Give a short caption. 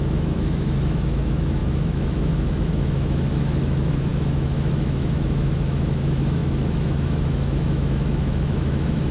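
Helicopter in flight: a steady, unbroken drone of rotor and engine with a thin high whine over it.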